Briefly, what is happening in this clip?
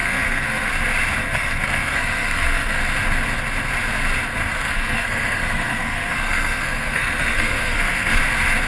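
Touring motorcycle's engine running at steady road speed, with wind rushing over the microphone.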